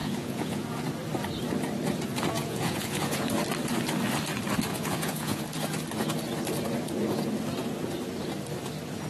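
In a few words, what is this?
horse hooves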